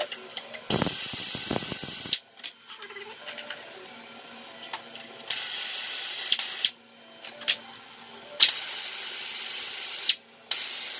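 Pneumatic air ratchet running in four short bursts of steady high-pitched whine with brief pauses between, spinning out the 10 mm bolts of the upper timing cover. A few light clicks fall in the gaps.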